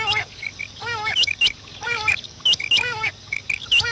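Female quail (batair) calling: a rising-and-falling call repeated about once a second, mixed with sharp, high, upward-flicking notes and short chirps.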